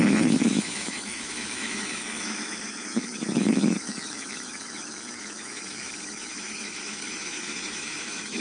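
Robotic welding torch arc hissing and crackling steadily, with louder, deeper surges at the start, about three and a half seconds in, and near the end.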